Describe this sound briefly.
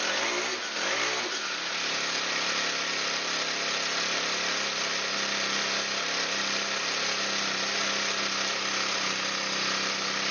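Craftsman four-stroke string trimmer engine running after a carburetor rebuild and pull-start repair.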